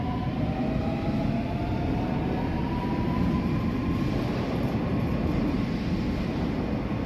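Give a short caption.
Seoul Subway Line 4 train with Alstom GTO-VVVF traction pulling away from the platform.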